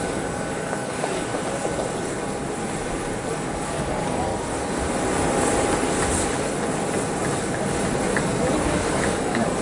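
Steady whine and hum of a parked jet airliner's turbine, with indistinct voices of people close by.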